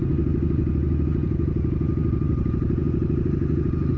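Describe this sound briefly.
Honda Shadow 750 ACE's V-twin engine running steadily while the motorcycle cruises at town speed, its pitch changing little.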